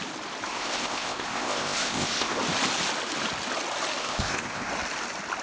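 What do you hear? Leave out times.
Shallow river running over rocks, a steady rush of water.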